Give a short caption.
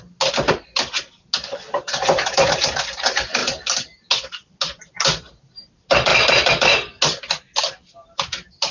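Hand masher mashing boiled sweet potatoes with butter in a saucepan.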